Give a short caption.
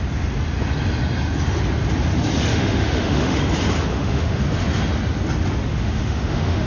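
Freight train cars rolling past at close range: a loud, steady rumble of steel wheels on rail, with a few sharp clicks over the rail joints.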